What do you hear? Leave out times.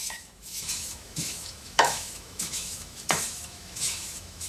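A bristle brush working oil into the insides of wooden cups: short scratchy strokes of bristles on wood, with light knocks of wood on wood.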